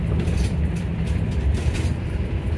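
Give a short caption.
Electric bus heard from inside while it drives: a steady low road and body rumble.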